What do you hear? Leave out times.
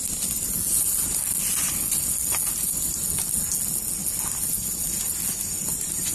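Open wood fire crackling under a whole chicken on a wire grill, with a steady high hiss of sizzling and many small pops and cracks.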